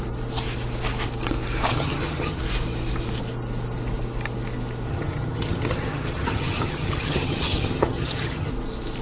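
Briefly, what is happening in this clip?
Light clicks and short scrapes of small tools and components being handled while soldering parts onto a small circuit board, over a steady low hum.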